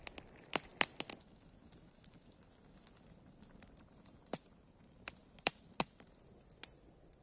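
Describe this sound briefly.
Wood campfire crackling, with irregular sharp pops and snaps through the whole stretch, a few of them loud.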